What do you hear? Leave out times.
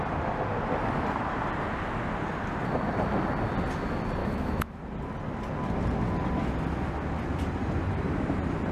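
Trams passing on street rails, the wheels rumbling over the track, mixed with city traffic noise. The cars are Riga's Tatra T3 and Škoda 15T low-floor trams.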